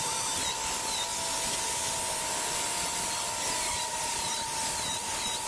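DeWalt angle grinder with a cutting wheel cutting through expanded steel mesh, heard faintly as a steady whine with an abrasive hiss.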